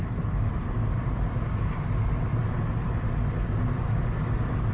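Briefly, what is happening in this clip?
A car driving at steady speed: a continuous low engine hum with road and tyre noise.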